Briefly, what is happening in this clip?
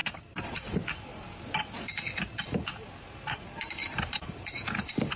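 Steel rollers of a large roller bearing clinking and tapping as they are pressed into the cage around the inner ring: many sharp, irregular metallic clicks, often in quick clusters.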